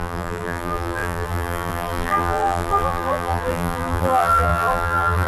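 Street traffic noise, a low rumble of passing cars and buses that swells about halfway through, mixed with the chatter of passers-by. A thin steady whine sounds briefly near the end.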